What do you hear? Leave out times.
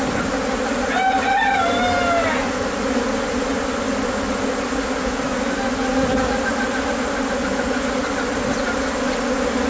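Steady buzzing drone of a swarm of Korean native honeybees (Asian honeybees) flying out of and around their box hive.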